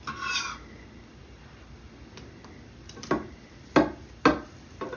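Kitchen knife cutting through a pan of brownies, its blade knocking against the bottom of a glass baking dish: a few sharp clicks about half a second apart in the second half.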